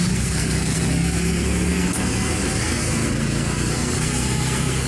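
Motor vehicle engine running near the road, a steady low rumble with a held low hum, and one short click about two seconds in.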